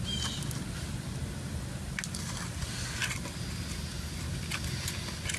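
A few faint, sharp clicks of hands working a plastic oxygen-sensor wiring connector to seat it in its socket, over a steady low rumble.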